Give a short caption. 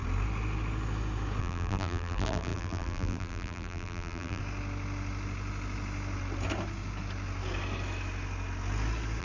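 JCB 3DX backhoe loader's diesel engine running steadily as the backhoe digs, with a few sharp clanks from the bucket and arm.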